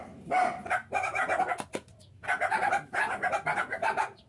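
A dog barking repeatedly in two quick runs, with two sharp knocks just before the pause between them.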